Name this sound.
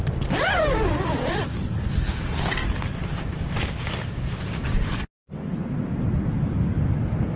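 zipper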